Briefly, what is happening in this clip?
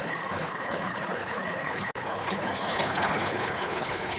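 Engine sounds over a toy construction scene: an engine running and revving up, a short crash-like burst that fades away.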